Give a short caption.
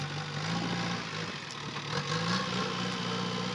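JCB 3DX backhoe loader's diesel engine running under working load while the machine drives and handles sand with its front loader bucket. The engine note rises and falls several times as it is revved and eased off.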